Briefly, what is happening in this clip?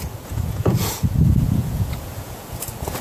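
Irregular handling noises from someone working at a plastic barrel target box on gravel: scattered clicks and knocks, rustling, and gravel crunching underfoot and under the knees.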